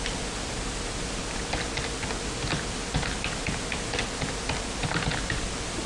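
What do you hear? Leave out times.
Computer keyboard typing: faint key clicks in short irregular runs with pauses between them.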